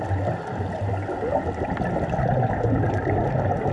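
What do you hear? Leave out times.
Muffled underwater noise heard through a camera's waterproof housing.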